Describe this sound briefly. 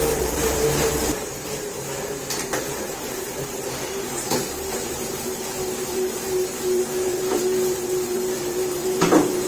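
Tacx Neo 2T direct-drive smart trainer running under a pedalling rider: a steady motor whine with a low rumble underneath.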